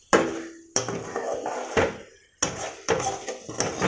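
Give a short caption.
A spatula scraping and knocking against a metal wok, over and over in an irregular rhythm, as fried potato chunks are stirred through a thick masala.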